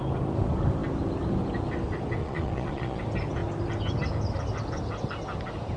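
Great blue heron nestlings calling from the nest: a fast run of short calls at about six a second, with higher notes joining about three and a half seconds in, over a steady low rumble.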